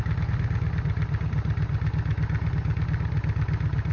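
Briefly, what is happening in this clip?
Motorcycle engine idling: a loud, steady, low chugging.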